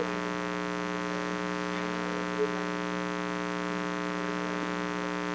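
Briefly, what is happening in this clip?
Steady electrical mains hum in the sound system: a buzz with many evenly spaced overtones. Under it a faint, distant voice reads aloud off-mic, with a few soft knocks.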